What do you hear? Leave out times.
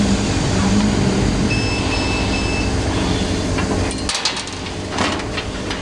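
CO2 laser cutting machine running while it cuts an acrylic sheet.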